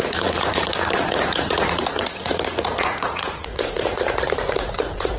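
A small group of people applauding: many quick, separate hand claps overlapping.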